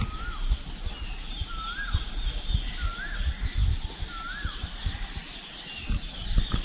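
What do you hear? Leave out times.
Outdoor countryside ambience: a steady high-pitched insect drone.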